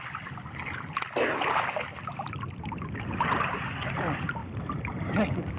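Shallow seawater sloshing and splashing close to the microphone, swelling in a few surges with small crackling splashes between them.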